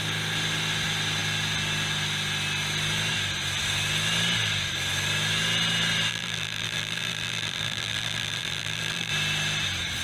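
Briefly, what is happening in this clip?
Volkswagen 1.6-litre air-cooled flat-four boxer engine running on a stand through short open exhaust pipes, with its speed raised and dropped at the carburettor.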